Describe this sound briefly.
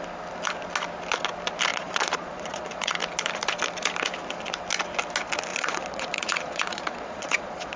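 Plastic vacuum-sealer bag crinkling and crackling in irregular sharp bursts as it is handled and pulled around a fiberglass frisbee.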